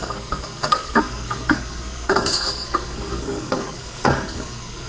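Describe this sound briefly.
Finger BMX toy bike clacking on a wooden board: irregular sharp clicks and taps as it lands and knocks against the wood, with a couple of short stretches of its little wheels rolling and scraping.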